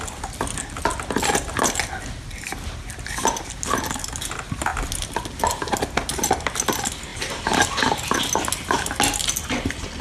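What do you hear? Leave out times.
A dog gnawing and chewing a raw bone.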